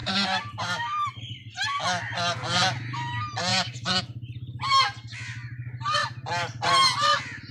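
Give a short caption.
A small flock of white domestic geese honking over and over, short calls following and overlapping one another, with a steady low hum underneath.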